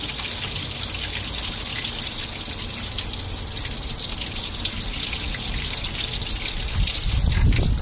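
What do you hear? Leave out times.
Water rushing through the Dodge Dakota's heater core and out of the disconnected heater hose as the blocked core is flushed.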